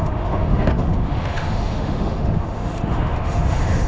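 Steady wind rumble on the microphone aboard a small boat at sea, mixed with the boat's engine and water noise.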